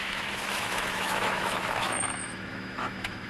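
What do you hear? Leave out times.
Fiat Uno hatchback rolling to a stop on gravel.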